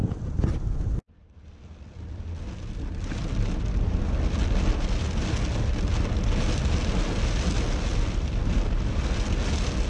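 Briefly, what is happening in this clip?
Storm heard from inside a car.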